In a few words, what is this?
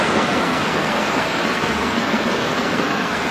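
stream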